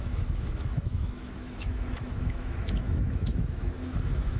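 A loud, steady low engine rumble with a faint steady hum, typical of a motor running close by. A few small clicks of shellfish being eaten can be heard over it.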